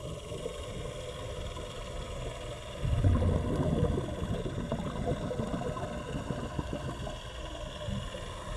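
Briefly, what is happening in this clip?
Scuba regulator exhaust bubbles heard underwater.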